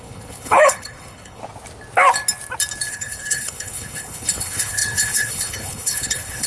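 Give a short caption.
Beagle barking on a rabbit's scent trail: a few single barks early on.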